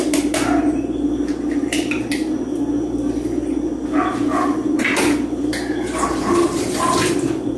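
Light clicks and taps of a fork and eggshell against a bowl while eggs are cracked and worked in it, over a steady low hum.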